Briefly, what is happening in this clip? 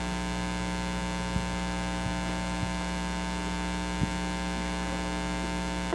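Steady electrical mains hum, a stack of even tones.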